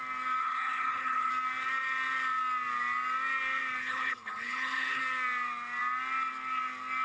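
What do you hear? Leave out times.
Ski-Doo Summit X snowmobile's two-stroke engine running at a steady pitch as the sled ploughs through deep powder.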